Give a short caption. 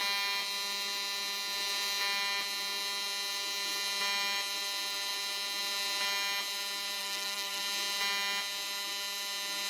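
AC TIG welding arc on thin aluminium sheet: a steady electric buzz held without a break.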